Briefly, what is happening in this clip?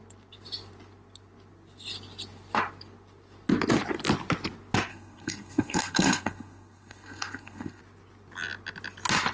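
Close-miked chewing of spicy stir-fried instant noodles and kimchi, coming in irregular bursts of wet, crackly mouth sounds with short pauses between them, and occasional sharp clicks.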